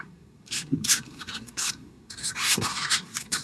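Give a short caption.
Algebra tiles being slid and set down on a sheet on the desk.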